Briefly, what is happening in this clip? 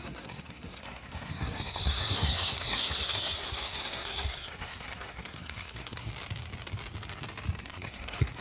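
Fireworks going off.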